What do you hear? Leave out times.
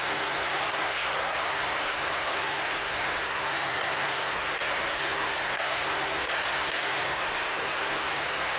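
Whiteboard eraser wiping marker writing off the board in short strokes: faint, scattered rustling swipes and light taps over a steady background hiss.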